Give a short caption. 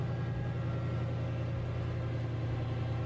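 Mercedes E55 AMG's supercharged M113K 5.4-litre V8 idling steadily shortly after a cold start, running on a newly replaced supercharger belt tensioner. It sounds nice and quiet, with no belt or tensioner rattle.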